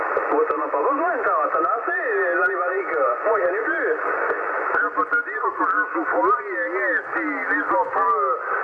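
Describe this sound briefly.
Voices of CB operators received in lower sideband on a Yaesu FT-450 transceiver, heard through its speaker as narrow, telephone-like radio speech over a steady band hiss.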